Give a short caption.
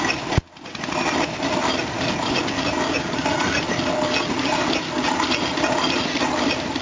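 1914 Wallis & Steevens steam traction engine running as it drives along, a steady mechanical clatter with a fast, even beat.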